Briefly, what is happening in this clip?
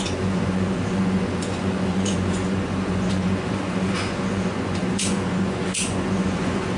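Sharp metallic clicks and clacks, about a dozen scattered irregularly, from parts of a WE gas-blowback M4 airsoft rifle being worked by hand with the magazine out. A steady low hum runs underneath.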